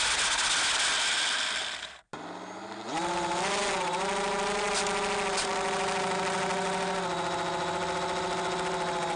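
Electric motor and propeller of a small RC ground-effect plane, heard from a camera on the plane. At first there is mostly a rushing noise from the airflow. Then, after a brief dropout about two seconds in, a steady motor whine rises slightly in pitch over the next second and holds at full throttle.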